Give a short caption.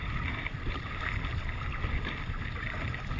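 Water splashing and lapping as a double-bladed paddle dips in stroke after stroke and a sit-on-top kayak moves through the water, with a low rumble of wind on the microphone.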